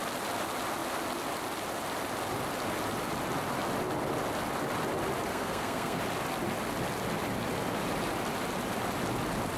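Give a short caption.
Heavy downpour: rain pouring steadily onto a paved street and splashing into standing water.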